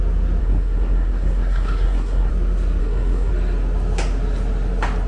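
Steady low hum of room tone in a small tiled bathroom, with a few soft clicks about one and a half, three and a half and four and a half seconds in.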